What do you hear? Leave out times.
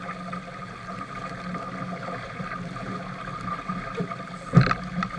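420 sailing dinghy driving through choppy water.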